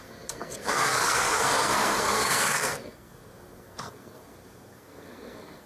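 Plumbing torch flame hissing in one blast of about two seconds across wet foam, starting about a second in and cutting off sharply. A few light clicks come just before it.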